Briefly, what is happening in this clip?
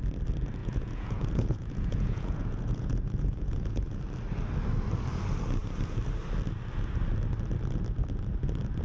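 Wind buffeting an action camera's microphone while riding: a steady, heavy low rumble.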